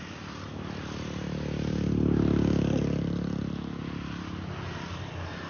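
A motor vehicle passing close by on a road: the engine noise swells to a peak about one and a half to two and a half seconds in, then fades, over a steady low engine hum.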